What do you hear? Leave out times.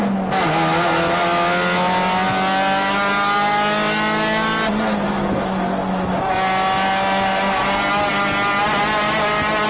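Honda race car's four-cylinder engine heard from inside the cockpit under hard acceleration.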